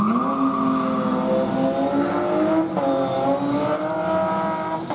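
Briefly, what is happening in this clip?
Rallycross cars racing, their engines revving up and down through the gears as they accelerate and slow for corners, with tyre noise on the loose surface.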